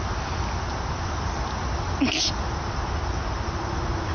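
A single short, sharp call from a ginger cat, rising in pitch, about halfway through, over a steady low rumble of wind.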